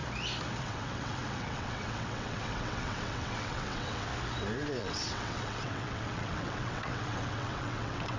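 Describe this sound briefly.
An engine runs steadily in the background.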